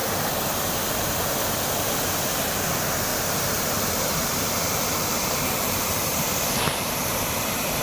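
Shallow river water rushing steadily over stones in a riffle, with a single brief knock about six and a half seconds in.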